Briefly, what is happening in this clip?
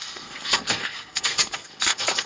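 A low, fast purring rattle.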